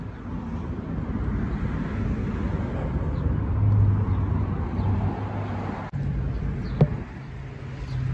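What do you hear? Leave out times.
City street traffic: cars driving past, their engine hum swelling and fading several times.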